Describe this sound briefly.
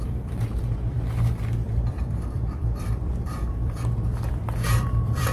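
Propeller nut on a Volvo Penta sterndrive's prop shaft being tightened with a hand tool.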